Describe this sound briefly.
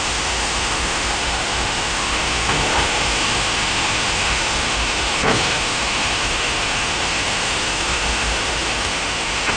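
Steak and sliced vegetables sizzling on a Blackstone flat-top griddle.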